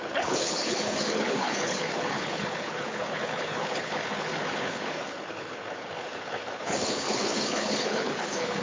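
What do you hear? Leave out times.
Wood-Mizer LT70 portable band sawmill running and sawing through a log: a loud, steady rush of blade and engine noise.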